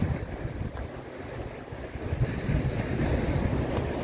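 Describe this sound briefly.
Wind buffeting the microphone in gusts over the wash of small sea waves breaking on a rocky shore.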